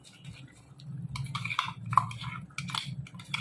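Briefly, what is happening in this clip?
A spoon scraping and knocking thick wet masala paste out of a mixer-grinder jar into an aluminium cooking pot, in a run of irregular short scrapes and taps.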